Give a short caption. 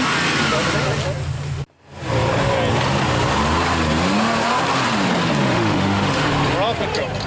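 Toyota 4x4 pickup engines revving hard, pitch rising and falling again and again, as the trucks climb a steep dirt bank. The sound breaks off abruptly several times and picks up again.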